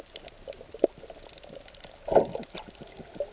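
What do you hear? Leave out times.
Underwater sound heard through a GoPro's waterproof housing: muffled water noise and low rumble with many faint scattered clicks, and a few louder thumps and whooshes of water moving against the camera.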